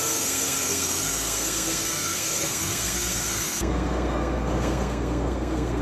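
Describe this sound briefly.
Carpathian SM 110 band sawmill, run by an 11 kW electric motor, cutting through a log.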